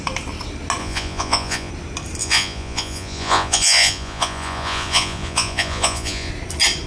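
A metal spoon scraping thick condensed milk out of a bowl into a metal pot, with scattered clinks and taps of spoon and bowl against the pot. There is a longer scrape about three and a half seconds in.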